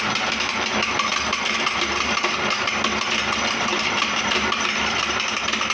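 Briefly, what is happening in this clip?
Glass bangles being crushed in a metal meat grinder: a steady, unbroken crunching and rattling of breaking glass against the grinder's metal parts.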